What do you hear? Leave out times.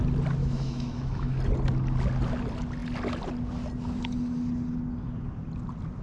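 Creek water running and splashing around a wading angler, with scattered light knocks.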